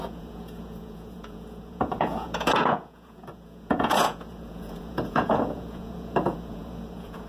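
Wooden boards knocking and clattering as they are lifted off a drying print and stacked on a pile: several sharp knocks, the loudest about two and a half seconds in.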